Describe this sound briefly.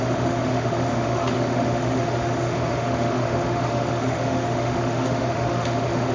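Steady machine hum of laboratory equipment: a low drone with several constant tones above it, with a few faint light clicks.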